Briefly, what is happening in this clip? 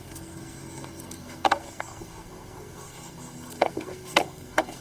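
Kitchen knife cutting through a cucumber held in the hand, with the cut chunks dropping into a woven bamboo tray: about eight short, crisp crunches and taps at irregular intervals, over a low steady hum.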